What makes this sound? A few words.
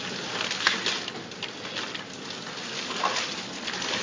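palm fronds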